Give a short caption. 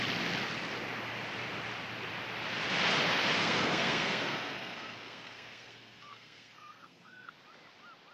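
Surf breaking on a beach.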